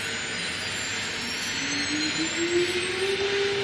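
JX-6090 CNC router's spindle motor spinning up as the machining job starts: a whine that rises in pitch from under two seconds in and levels off into a steady tone near the end, over a steady rushing hiss.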